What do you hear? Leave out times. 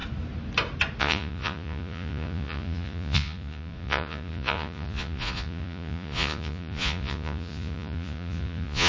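Scattered sharp clicks and knocks of hand tools on car suspension parts.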